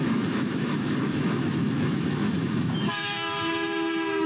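Diesel locomotive running past with a steady noise of engine and wheels. About three seconds in its horn sounds, a chord of several tones drifting slightly down in pitch and held to the end.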